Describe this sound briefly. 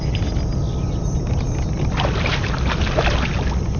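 Kayak on a river: steady low rumble of water and wind on the microphone.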